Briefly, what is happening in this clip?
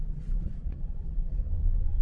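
Steady low rumble of city traffic and road noise, with faint passing-engine tones drifting up and down.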